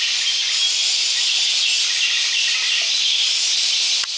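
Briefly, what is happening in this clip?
A loud, steady chorus of forest insects buzzing.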